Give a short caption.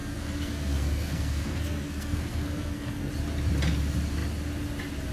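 Komatsu PC130F-7 crawler excavator's diesel engine running under working load, with a steady hum from the hydraulics. The level swells and eases a little as the machine moves.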